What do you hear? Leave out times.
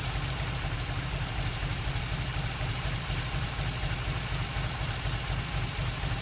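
A 40-year-old John Deere tractor's diesel engine running steadily at speed while turning a PTO dynamometer.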